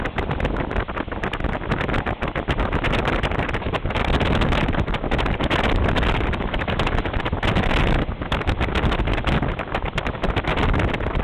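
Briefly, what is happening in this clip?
Inside a KiHa 22-type diesel railcar under way: its DMH17C straight-eight diesel engine running, with the wheels clacking on the rails.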